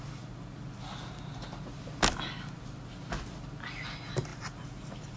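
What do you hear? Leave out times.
A few small knocks and rustles of someone moving at a desk.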